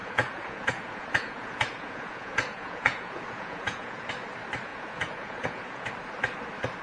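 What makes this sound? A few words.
knocking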